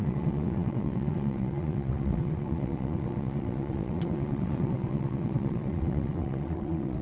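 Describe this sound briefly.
Cummins ISL9 inline-six diesel of a 2011 NABI 40-foot transit bus heard from on board, running steadily as the bus drives.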